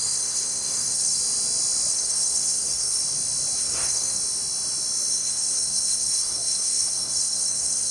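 Steady high-pitched chirring of an insect chorus.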